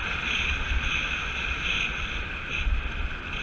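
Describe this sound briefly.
Rolling noise of a road bike heard from a bike-mounted camera.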